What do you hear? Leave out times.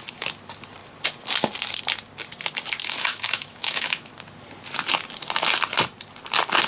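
Thin clear plastic film crinkling and rustling in irregular bursts as it is handled and pulled off a flexible plastic sheet magnifier.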